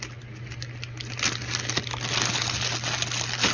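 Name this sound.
plastic bag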